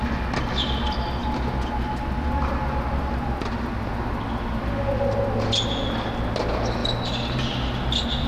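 Tennis rally: sharp pops of racket strings striking the ball every second or two, with short high squeaks of sneakers on the court surface, over a steady low hum.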